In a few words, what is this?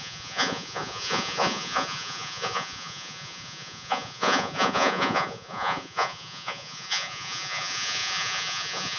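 wok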